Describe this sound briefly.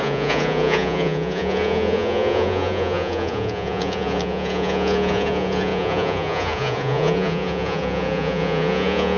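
Off-road vehicle engine running under load, its pitch rising and falling again and again with the throttle, with a few sharp clicks and knocks along the way.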